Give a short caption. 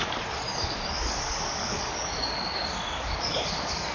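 River water running with a steady rush, with birds singing in short high phrases through most of it. A few brief knocks stand out.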